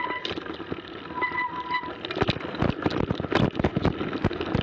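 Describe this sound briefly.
Mountain bike riding down a snowy trail: a steady rush of tyre and wind noise, with frequent knocks and rattles from the bike over bumps. Several times, the brakes squeal briefly at one steady high pitch.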